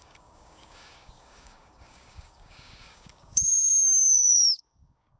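A single long blast on a gundog whistle: the sit (stop) whistle for a spaniel. It is one steady, shrill high note, just over a second long, that begins about three seconds in and sags slightly in pitch as it ends. Before it there is only faint outdoor noise.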